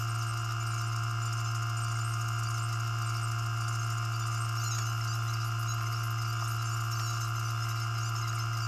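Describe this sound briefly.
A steady low hum with fainter high-pitched whines above it, held unchanged throughout.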